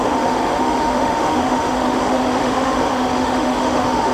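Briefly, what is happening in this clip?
Romi M20 CNC lathe running with its spindle and chuck turning at speed under constant-surface-speed control: a steady machine hum with a thin high tone.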